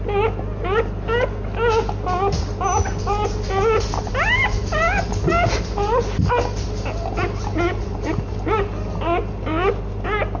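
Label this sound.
puppy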